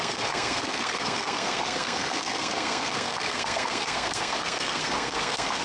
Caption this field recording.
A stream in Shubie Park in late summer.